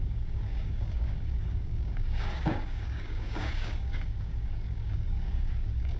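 A low, steady rumble with two brief rustling swooshes about two and a half and three and a half seconds in, from a handheld camera being carried toward a closet door.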